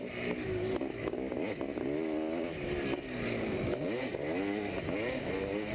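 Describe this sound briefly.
1987 Yamaha YZ490's single-cylinder two-stroke engine under hard riding, its pitch repeatedly climbing and dropping as the throttle is opened and rolled off and the bike shifts gears around the track.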